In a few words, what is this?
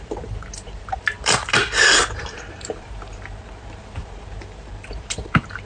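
slurping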